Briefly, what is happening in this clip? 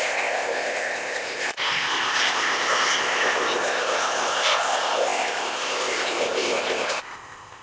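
3D-printed On30 model diesel locomotive running along a curved track, its drive and wheels making a steady mechanical whirring hum.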